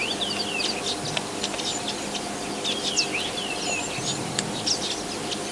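Birds chirping and twittering: a busy run of quick, high, falling notes, with a faint steady low hum underneath.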